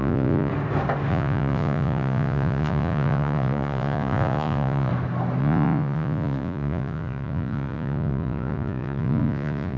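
Toyota FJ Cruiser's 4.0-litre V6 engine pulling under load on a steep off-road track, the revs rising about half a second in and again around six seconds, with a few sharp knocks in between.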